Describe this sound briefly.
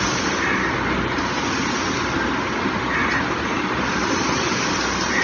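Steady background noise.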